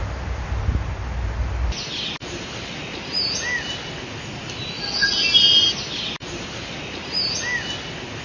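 Stock rainforest ambience of birds chirping and calling, a short stretch that repeats about every four seconds. For about the first two seconds a low wind rumble runs instead, cut off abruptly.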